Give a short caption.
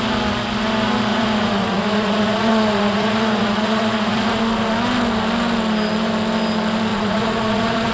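A drone's motors and propellers whirring steadily in flight, heard close up from the camera mounted on the drone; the drone's pitch wavers slightly as it flies.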